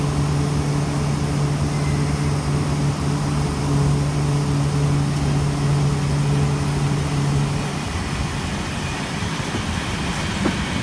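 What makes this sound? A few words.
electric train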